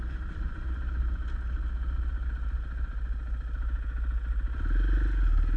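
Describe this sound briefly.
Engine of a small off-road vehicle running steadily as it rides a dirt forest road, with clatter from the rough surface.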